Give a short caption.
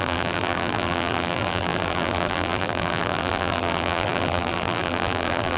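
Shallow, fast river running over rocks: a steady, even rush of flowing water.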